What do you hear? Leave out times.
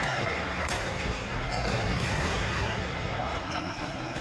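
Badminton play on a court: sharp racket strikes on the shuttlecock and many short, high squeaks of court shoes, over a background murmur of voices.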